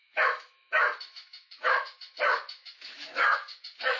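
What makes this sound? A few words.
dog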